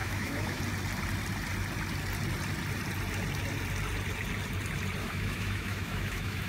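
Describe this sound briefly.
Water running steadily at a swimming pool, as from a water feature or overflow: an even, unbroken rush and trickle.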